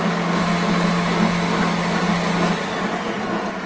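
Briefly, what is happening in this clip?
Countertop electric kitchen machine (food processor or mixer) running steadily.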